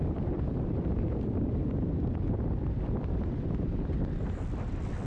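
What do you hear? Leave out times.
Strong wind buffeting the microphone of a camera on a Sonar keelboat under sail, over water rushing and splashing along the hull.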